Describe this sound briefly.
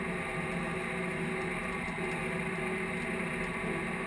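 Case IH tractor's diesel engine running steadily under load as it pulls a field cultivator, heard from inside the closed cab as an even, unchanging drone.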